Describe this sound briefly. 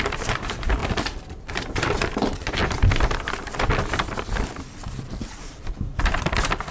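A large sheet of paper crinkling and rustling as it is handled and bent close to the microphone.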